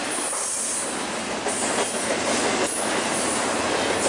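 Double-stack container cars of a BNSF freight train rolling past: a steady, loud rumble and clatter of steel wheels on rail, with a high hiss that comes and goes above it.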